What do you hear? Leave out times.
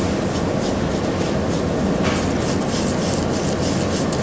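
Round stencil brush dabbing and rubbing black paint through a plastic stencil onto wood: a dry, scratchy bristle sound in quick repeated strokes, over a steady low hum.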